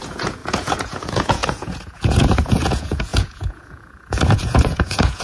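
Paper ultrasound scan printout being handled and turned, with irregular rustling, crinkling and light clicks, and a brief pause about three and a half seconds in.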